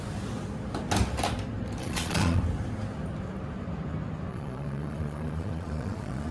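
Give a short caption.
Steady low hum inside a Schindler 300A elevator car.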